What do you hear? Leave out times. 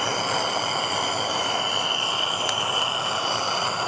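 Handheld gas torch burning with a steady hiss and a steady high whistle, its flame heating rust-seized valve lifters in a Hercules ZXB engine block to free them.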